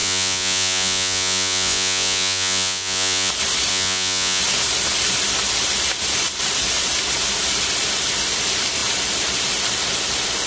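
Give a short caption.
Thin slices of raw pork frying in oil in a stainless steel pan: a steady sizzling hiss that eases off slowly.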